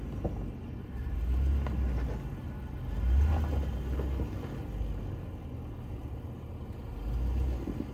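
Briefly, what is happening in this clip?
Land Rover LR4 driving slowly off-road, a low rumble that swells and eases several times.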